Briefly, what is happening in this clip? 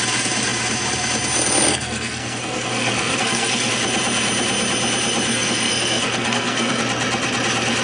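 A stationary power saw running steadily and cutting 3/4-inch plywood into small square blocks.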